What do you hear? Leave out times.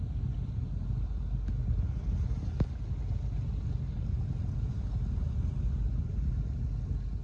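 Steady low rumble of a boat's motor running on the water.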